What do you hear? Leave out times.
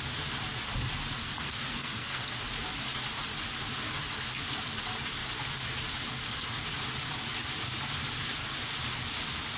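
Heavy rain and hail pelting a garden: a dense, steady hiss full of small ticks of impacts.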